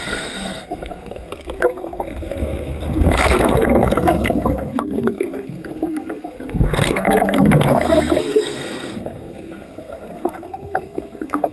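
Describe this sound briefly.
Scuba diver breathing through a regulator underwater.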